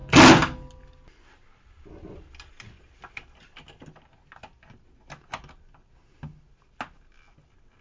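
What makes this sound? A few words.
power drill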